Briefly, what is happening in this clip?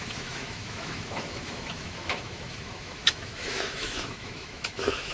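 A man eating noodles in broth with rice: a few short slurps and chewing, with some sharp clicks, over a steady background hiss.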